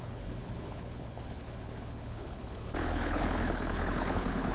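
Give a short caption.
Four-wheel-drive SUV engines running at low speed on a rough dirt track, a steady low drone.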